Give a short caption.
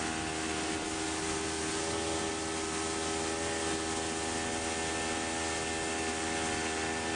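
A boat's engine running at a steady, even speed.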